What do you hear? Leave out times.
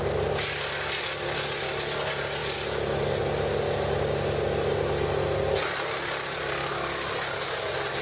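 Vermeer BC1000XL drum brush chipper running at full speed, its engine steady underneath while branches are fed in and chipped. The harsher chipping noise comes and goes in several spells as pieces of wood pass through the drum.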